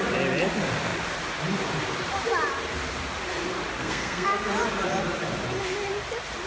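Water splashing as legs kick in a swimming pool from the pool edge, with indistinct voices talking throughout.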